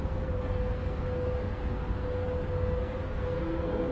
erkrath, kreuzstrasse, st. johannes, mittagsglocken - erkrath, st. johannes kirche, turmheulen
windspiel und verkehrsdröhnen im glockenturm, mittags
soundmap nrw: social ambiences/ listen to the people - in & outdoor nearfield recording